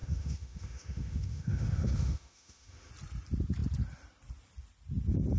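Wind buffeting the phone's microphone in gusts: a low rumble lasting about two and a half seconds, a short gust near the middle, and another near the end, with near-quiet gaps between.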